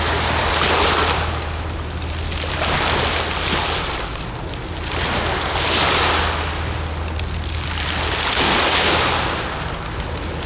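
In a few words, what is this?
waves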